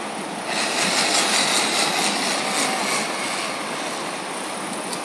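An engine running steadily. It grows louder and harsher from just under a second in to about three seconds in, then settles back to a steady run.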